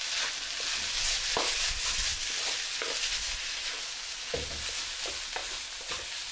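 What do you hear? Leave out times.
Fried rice sizzling steadily in a hot wok as a wooden spatula stirs and tosses it.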